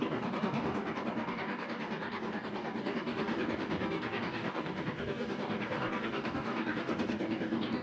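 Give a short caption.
Steam locomotive working hard up a steep gradient at the head of a passenger train, its exhaust beating heavily and steadily as it approaches and passes.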